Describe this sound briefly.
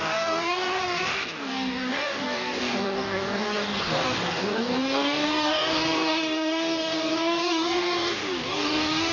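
Autocross buggies racing on a dirt track, their engines revving hard and dropping back again and again through gear changes and corners, several cars overlapping.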